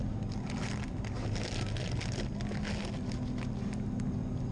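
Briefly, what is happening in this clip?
Plastic bag of salad kit crinkling as it is handled.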